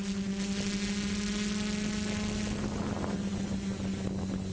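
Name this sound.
quadcopter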